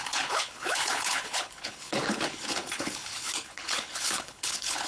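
Irregular knocks, clinks and rustling from handling things on a kitchen table: breakfast dishes being cleared while a school satchel is packed.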